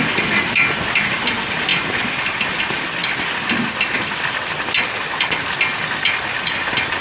the flag over paradise, Rovinjsko Selo
flag and fountain sounds
Rovinj, Croatia